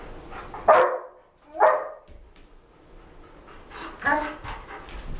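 German Shepherd Dog barking twice, about a second apart, two loud short barks.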